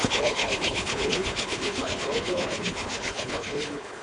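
Wooden hand-drill spindle spun back and forth between the palms, grinding into a wooden fireboard to make an ember by friction: a rapid, even rasping rhythm of several strokes a second that stops about four seconds in.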